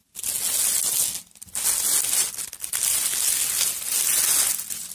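Packaging crinkling and rustling as a garment is pulled out of its parcel and unwrapped. There is a short burst of about a second, a brief pause, then about three seconds more.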